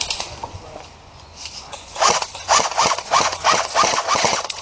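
An airsoft rifle fired in quick semi-automatic shots, about nine in two and a half seconds, starting about two seconds in. Each shot has a sharp crack with a short rising-and-falling motor whine. Faint rustling of undergrowth comes before the shots.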